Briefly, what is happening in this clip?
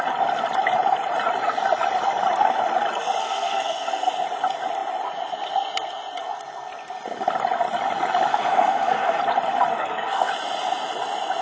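Scuba diver breathing through a regulator underwater: a hiss on each breath in and a gurgling rush of exhaled bubbles on each breath out, several slow breaths in a row.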